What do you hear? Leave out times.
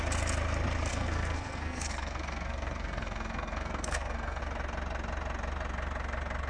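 McCormick tractor's diesel engine running.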